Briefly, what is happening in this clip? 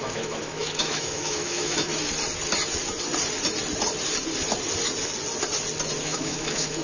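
Chopped onions and garlic sizzling in hot oil in a pan while a metal spatula stirs and scrapes them, with scattered clicks of the spatula against the pan over a steady frying hiss.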